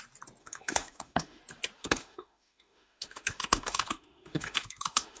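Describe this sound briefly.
Fast typing on a computer keyboard.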